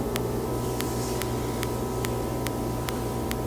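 Steady electrical mains hum with a faint, evenly spaced ticking of about two to three ticks a second.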